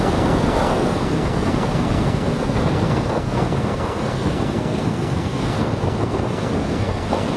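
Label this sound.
motorcycle engine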